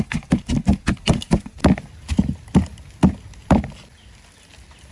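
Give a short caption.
Wooden pestle pounding ingredients in a mortar.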